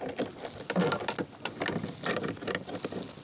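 Ratchet with a 10 mm socket clicking in short, irregular runs while a door-mirror mounting bolt is undone.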